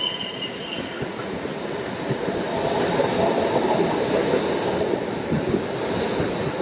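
Low-floor electric street tram passing close by on its street tracks, its rolling and running noise building to a peak in the middle. Near the start the wheels give a thin, high squeal.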